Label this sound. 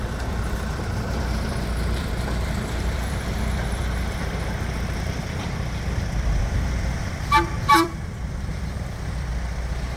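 horn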